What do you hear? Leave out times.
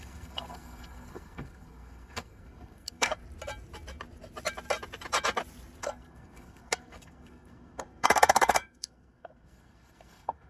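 Kitchen handling sounds.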